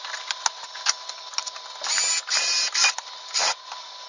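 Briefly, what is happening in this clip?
Irregular clicks and rattles of a black plastic cable drag chain and small parts being handled.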